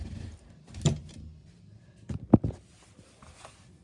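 Rustling and a few short knocks from a toy doll stroller being handled and turned around, its metal-tube frame bumping. The sharpest knock comes about two and a half seconds in.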